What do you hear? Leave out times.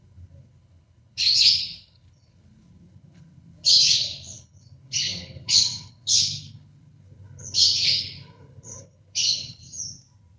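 Budgerigar chirping in a clay nest pot.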